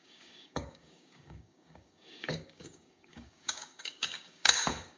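A run of sharp clicks and knocks: a butter knife tapping and scraping against a glass clip-top jam jar, then the jar's glass lid and wire clasp being handled shut.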